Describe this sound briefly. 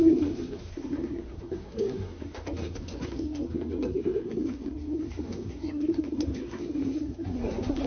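Racing pigeons cooing continuously in the loft, a dense overlapping murmur of low coos, with a few faint clicks and straw rustles as the nest bowl is handled.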